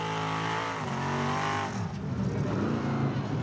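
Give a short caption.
Engines of tube-frame off-road racing buggies revving hard as they claw up a steep dirt hill, the pitch sweeping up and falling back over and over as the throttle is worked, with several buggies heard in turn.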